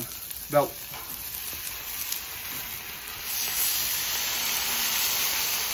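Ribeye steaks sizzling in avocado oil on a flat top griddle at high searing heat. The sizzle gets louder about three and a half seconds in, as a steak is flipped with tongs onto the hot steel.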